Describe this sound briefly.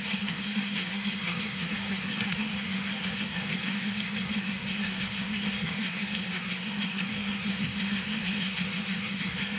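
Steady machine hum with a fast, even flutter, unchanged throughout.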